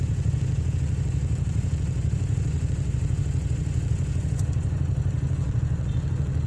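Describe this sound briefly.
Yamaha MT-07's 689 cc parallel-twin engine and exhaust, running loud and steady with its pitch holding level and no revving up or down.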